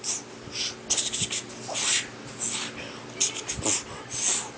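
A person's quick breathy puffs and hisses, about two a second at an uneven pace, with the soft knocking of two plush toys.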